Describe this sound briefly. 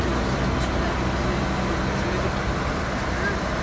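Car engine and tyre noise heard from inside the cabin while driving: a steady low drone that holds nearly even throughout.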